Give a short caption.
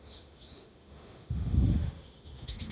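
A caged bananaquit singing.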